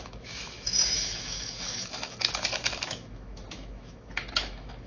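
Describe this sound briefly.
Diamond painting drill packets and small storage containers being handled: small plastic bags rustling and tearing open, scattered sharp clicks, and two longer hissing stretches.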